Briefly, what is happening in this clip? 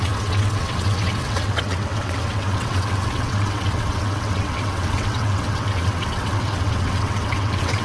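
Whole fish and onion pieces sizzling and crackling steadily in hot oil in a frying pan, under a steady low hum.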